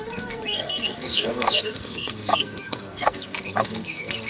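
Chickens clucking and calling, with many short high-pitched calls, as a bird is grabbed inside a woven basket; sharp knocks from the wicker being handled come several times.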